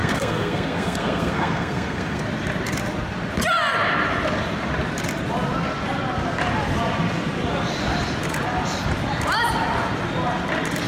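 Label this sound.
kiai shout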